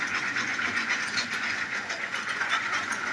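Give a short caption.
Battery-powered Plarail toy train running along plastic track: a faint, steady motor whir with the light rattle of the wagons.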